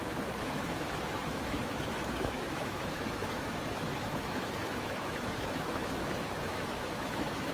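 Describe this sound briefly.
Shallow forest stream running over and between rocks, a steady rush of water spilling through a small cascade.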